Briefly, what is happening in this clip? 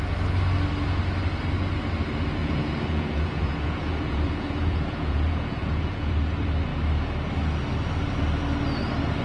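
Irish Rail 29000 Class diesel multiple unit moving slowly beneath, its diesel engine running with a pulsing low drone.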